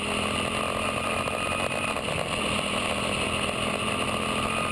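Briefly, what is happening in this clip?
Quarter midget race car's single-cylinder engine running at racing speed, picked up close by a microphone on the car. The engine note is steady, with small rises and falls in pitch through the laps.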